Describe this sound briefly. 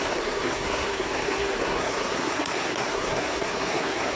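Steady rushing noise like running water.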